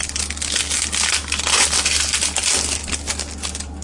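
Foil wrapper of a Panini Select basketball card pack crinkling as it is torn open by hand, with a few louder crackles.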